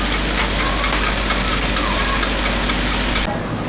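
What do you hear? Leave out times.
Oven running with a steady low hum and faint ticking and crackling as the egg-washed börek bakes inside.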